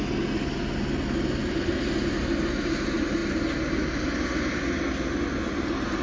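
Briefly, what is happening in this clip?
A motor engine running steadily with a low hum.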